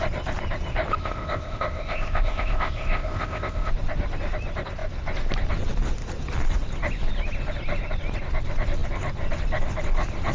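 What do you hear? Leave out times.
A dog panting quickly and steadily, breath after breath.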